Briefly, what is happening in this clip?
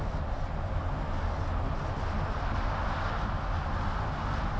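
A car driving on the road, heard from a camera mounted on its hood.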